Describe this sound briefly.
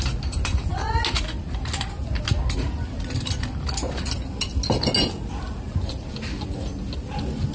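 Irregular metallic clinks and clicks of a pipe wrench against a threaded metal fitting as it is tightened onto a pipe.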